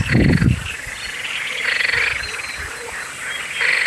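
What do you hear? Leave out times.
Frogs croaking.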